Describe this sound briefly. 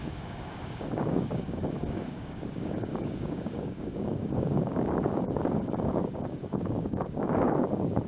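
Boeing 787-9 turbofan engines (Rolls-Royce Trent 1000) spooling up to takeoff power.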